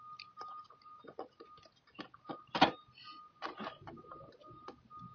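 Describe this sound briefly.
Scattered metallic clicks and knocks as a pneumatic cart wheel with a plastic hub is pushed onto its steel axle by hand and its washer and pin are handled.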